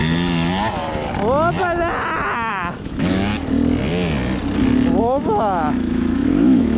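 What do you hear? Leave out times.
KTM enduro dirt bike engine under a rider, revving up and down as it is ridden off-road.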